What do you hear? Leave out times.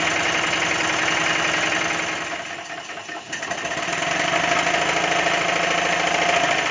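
Model 'Minnie' type live-steam traction engine's single-cylinder steam engine running under test, with a fast, even rhythm of exhaust beats. It starts softer with a few sharp clicks.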